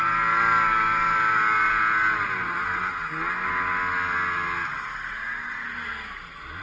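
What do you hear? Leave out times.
Ski-Doo 600 H.O. two-stroke snowmobile engine running at high revs under load in deep powder, its pitch wavering.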